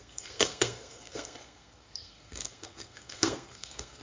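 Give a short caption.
Packing tape on a cardboard shipping box being slit with a cutter blade and torn back.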